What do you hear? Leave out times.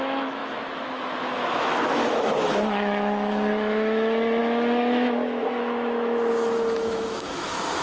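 Lotus Exige 410 Sport's supercharged 3.5-litre V6 driven hard past the roadside. The revs climb and drop repeatedly through gear changes across several separate passes.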